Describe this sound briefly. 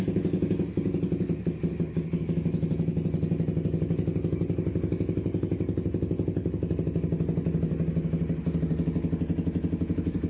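Suzuki Raider 150 Fi single-cylinder four-stroke engine, just started, idling loudly through an HGM aftermarket pipe with its silencer removed, with rapid, even exhaust pulses.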